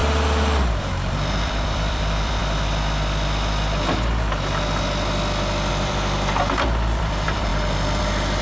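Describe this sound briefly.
Bobcat B300 backhoe loader's diesel engine running steadily as its hydraulics move the loader bucket and stabilizer.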